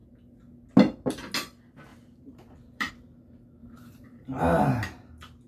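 Tableware clinking: a small ceramic bowl and metal chopsticks knocking against plates, with a quick run of three sharp clinks about half a second in and another about two seconds later. A short voice sound that falls in pitch comes a little before the end.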